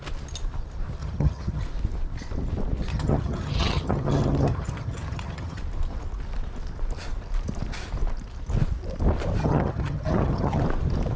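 Hoofbeats of horses moving in a soft-dirt arena, an irregular patter of muffled footfalls over a steady low rumble.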